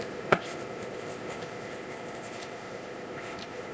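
A steady low hum, with one sharp click about half a second in and a few faint ticks afterwards.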